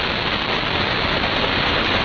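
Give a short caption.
A loud, steady rushing hiss like static, starting and stopping abruptly.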